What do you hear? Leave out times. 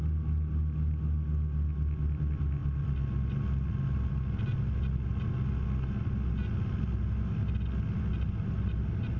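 The twin four-cylinder piston engines of a Piper PA-30 Twin Comanche drone steadily, heard from inside the cockpit, with both propellers turning.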